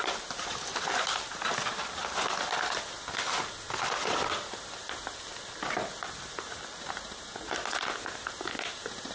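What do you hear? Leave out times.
A paper mailing envelope being torn open and handled, crinkling and rustling in irregular bursts.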